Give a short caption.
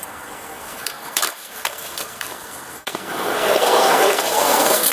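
Skateboard on concrete: several stretches of wheels rolling, broken by many sharp clacks of the board popping and landing.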